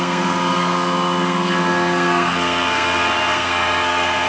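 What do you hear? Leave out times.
Tormach PCNC 770 mill's spindle and indexable Shear Hog cutter roughing the outside wall of an aluminum block at 6,500 RPM: a steady whine made of several tones, the cutter's chatter damped by a rubber hockey puck on the part.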